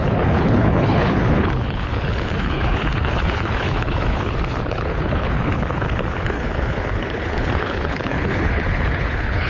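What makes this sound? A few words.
wind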